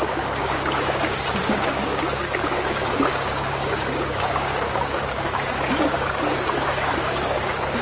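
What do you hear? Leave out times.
Shallow river riffle.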